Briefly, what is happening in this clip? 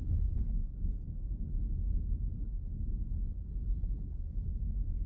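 Steady low rumble of road and engine noise inside the cabin of a moving Mitsubishi Grandis MPV, with a few faint ticks here and there.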